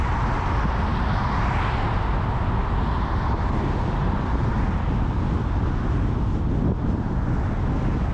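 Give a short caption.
Steady road noise from a car driving along a multi-lane road: tyre and wind rush over a heavy low rumble, swelling and easing now and then as other traffic goes by.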